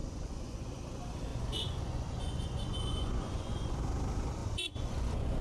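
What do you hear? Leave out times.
Yamaha R15's 155 cc single-cylinder engine running under way, its pitch rising in steps as it pulls through the gears, over heavy wind rumble on the microphone.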